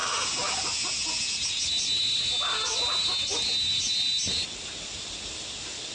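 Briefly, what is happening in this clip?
Chickens clucking in short, irregular calls over a steady high-pitched insect drone.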